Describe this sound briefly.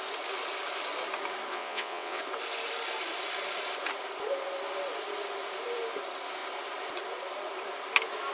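Cloth rag wiping Danish oil onto a white oak picture frame: quiet rubbing of cloth on wood.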